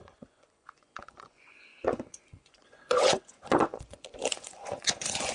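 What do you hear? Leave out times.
A cardboard blaster box of 2017-18 Upper Deck Series One hockey cards being torn open, with irregular tearing and crinkling of wrapping and sharp clicks. Its foil card packs rustle as they are handled and tipped out.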